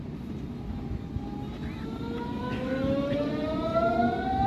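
Berlin S-Bahn class 481 electric train's traction inverters whining as it pulls away. Several tones rise together in pitch from about a second in, over a low rumble, getting louder.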